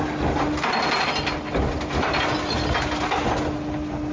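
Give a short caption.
Freightliner New Way rear loader garbage truck working: the engine and hydraulics run with a steady hum while the cart tippers lift and dump plastic recycling carts, with repeated bangs and knocks of the carts against the hopper. The packer blade cycles to pack the load.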